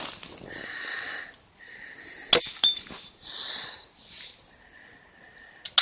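A pump pellet gun fires with a sharp crack about two and a half seconds in, and the pellet strikes a small glass bottle with a ringing clink, knocking it over without breaking it. A smaller click follows right after, and another near the end.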